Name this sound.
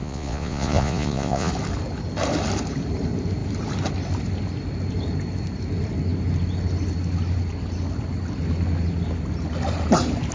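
wind and water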